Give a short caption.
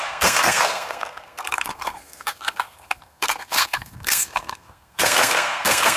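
A 5.56 mm direct-impingement AR-15 carbine (LWRC M6IC-DI) fired semi-automatically in quick strings.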